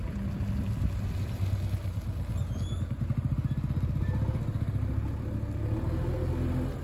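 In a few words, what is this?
backhoe loader engine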